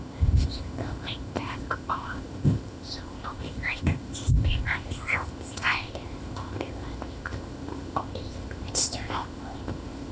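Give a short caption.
A child whispering in short bursts.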